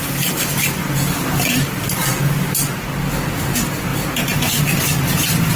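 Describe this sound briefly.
Metal spatula scraping and clicking against a steel pan in quick, irregular strokes while mawa is stirred into hot sugar syrup.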